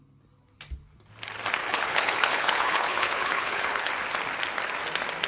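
Applause, with a soft knock just before it. The applause starts about one and a half seconds in and fades away near the end.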